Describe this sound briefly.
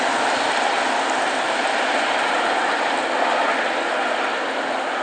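Freight train hauled by a 6Dg diesel locomotive running along the line: a steady rumbling noise of engine and rolling wagons that slowly grows quieter.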